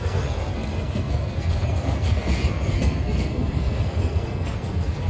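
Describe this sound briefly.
Freight train of covered hopper cars rolling past on jointed track.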